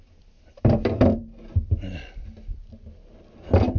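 Wooden cabin-floor hatch being set down and settled into its frame: a cluster of knocks and thumps about a second in, smaller knocks after, and one louder thump near the end.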